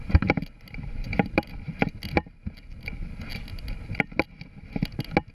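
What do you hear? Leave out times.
A GoPro camera strapped to a running border collie is jolted with every stride, giving a dense run of irregular knocks and clicks over a heavy low rumble of wind and body movement. The sound starts abruptly as the dog sets off.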